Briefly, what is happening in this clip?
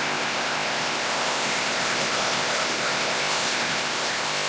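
Hurricane-force wind and driving rain, a steady rushing hiss through the trees.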